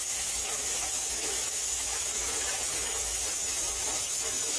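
A spatula faintly stirring a thick, simmering pea-and-fenugreek gravy in a nonstick kadai, with a few soft ticks over a low steady hiss.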